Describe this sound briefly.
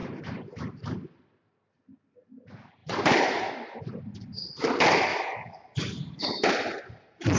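Squash rally.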